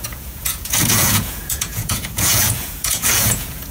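Hand file rasping across a chainsaw chain in three strokes with small clicks between, taking down the rakers (depth gauges) through a raker gauge.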